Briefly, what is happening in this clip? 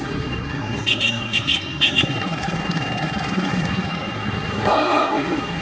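CC 201 diesel-electric locomotive running as it hauls a string of tank wagons past at low speed.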